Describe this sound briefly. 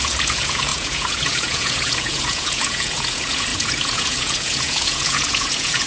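Water of a stream flowing steadily, an even rushing trickle.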